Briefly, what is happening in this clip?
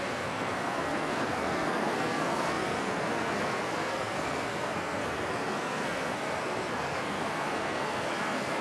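Ocean surf breaking and washing up a sandy beach: a steady rushing wash with slow, gentle swells in loudness.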